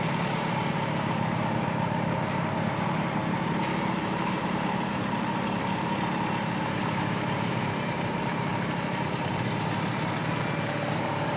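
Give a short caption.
A 1980s Hero Majestic moped's small single-cylinder two-stroke engine idling steadily after repair, on its first start.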